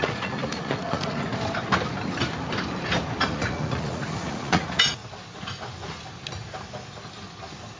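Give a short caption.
Baguley 0-4-0T narrow-gauge steam tank locomotive running past close by with its open wagon, wheels clicking over the rail joints. The sound grows louder as it passes.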